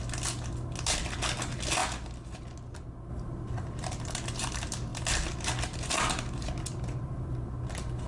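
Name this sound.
card packs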